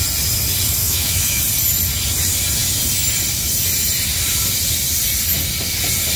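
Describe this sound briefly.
Loaded freight wagons of a long train rolling steadily past: a continuous hiss of steel wheels on the rails over a low rumble, even throughout.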